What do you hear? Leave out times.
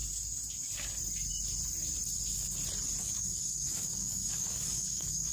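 A steady, high-pitched chorus of insects shrilling without a break. Over it come soft, scattered scratching and crumbling sounds of bare hands working loose soil around transplanted leafy seedlings.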